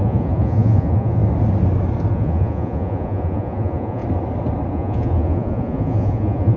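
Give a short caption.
Car driving slowly, heard from inside the cabin.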